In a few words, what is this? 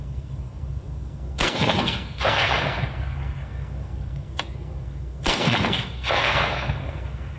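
rifle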